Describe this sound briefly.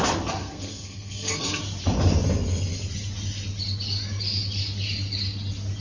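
Birds chirping and twittering in the background.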